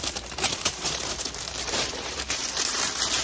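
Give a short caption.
Tissue paper crinkling and rustling as a bundle of folded clothes wrapped in it is lifted out and unwrapped: a dense, continuous run of small crackles.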